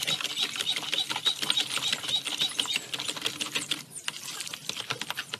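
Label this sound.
stirring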